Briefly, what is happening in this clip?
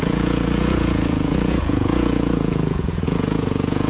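Yamaha dirt bike engine running under way, heard from the rider's helmet, its pitch rising and falling over and over with the throttle on rough single track.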